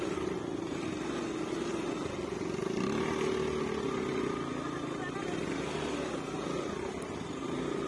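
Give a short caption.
Motorcycle engine running under a low, uneven throttle through deep mud, its note rising and falling as the revs change.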